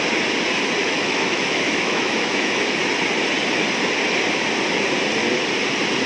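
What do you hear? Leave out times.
Steady rushing of river rapids and falling water, an even roar of white water that holds at one level throughout.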